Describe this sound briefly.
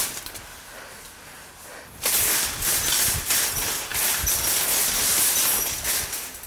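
Nested metal shopping carts rattling and clanking as they are yanked against the coin-lock that chains them together, which will not release without a coin. Several short bursts of clatter.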